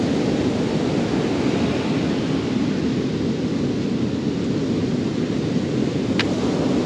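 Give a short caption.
Steady wind and surf at the shore, the wind rumbling on the microphone, with no change in level throughout.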